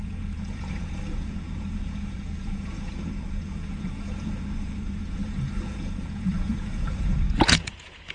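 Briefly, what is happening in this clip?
Pool water heard through an underwater camera.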